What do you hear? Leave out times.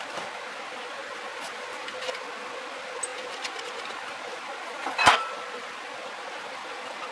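A few sharp metal clicks and clinks as small parts and tools are handled.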